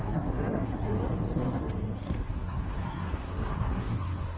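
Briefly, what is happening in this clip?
Wind rushing over the microphone with road noise from riding at speed on an electric micro-mobility vehicle through car traffic.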